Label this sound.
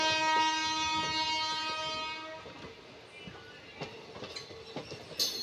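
train horn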